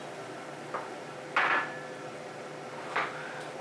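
Wooden spoon knocking and scraping against a stainless steel pot while stirring rice: four sharp knocks, the loudest about one and a half seconds in with a short metallic ring.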